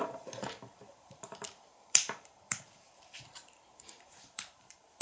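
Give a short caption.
K'nex plastic rods and connectors clicking as they are snapped together and handled: scattered sharp clicks.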